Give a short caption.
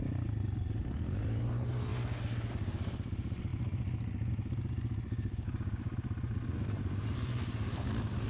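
Apollo RFZ pit bike's small single-cylinder four-stroke engine, fitted with a 150cc swap, running under throttle while riding, its pitch rising and falling as it revs up and eases off.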